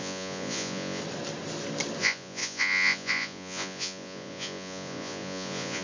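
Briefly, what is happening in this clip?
Rubber medical gloves being pulled on over cotton gloves.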